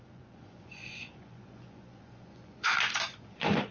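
Pliers snipping through a thin wire rod: a burst of sharp clicks about three seconds in, then a single louder, deeper knock as the pliers are set down on the wooden worktable.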